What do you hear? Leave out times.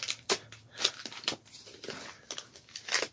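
Plastic packaging crinkling and rustling in scattered short crackles as an item is pushed out of a tight-fitting bag by hand.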